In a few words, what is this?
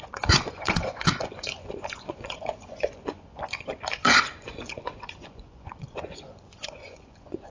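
chewing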